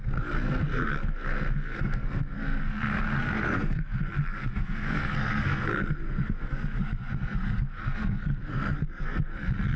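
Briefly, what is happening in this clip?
Motocross bike's engine at race pace, revving up and falling off again and again through the corners and straights, heard from a helmet-mounted camera with wind noise and buffeting over it.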